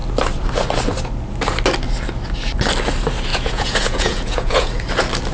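Cardboard packaging and a plastic bag handled by hand: irregular rustling, sliding and crinkling with small taps as flaps are opened and bagged parts pulled out.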